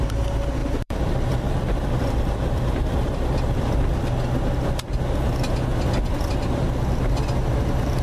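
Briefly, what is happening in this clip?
Steady engine and road rumble heard from inside a vehicle cab moving at highway speed. The sound cuts out briefly a few times.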